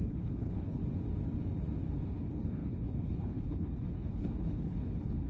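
Steady low rumble of a jet airliner in flight, heard inside the passenger cabin: engine and airflow noise.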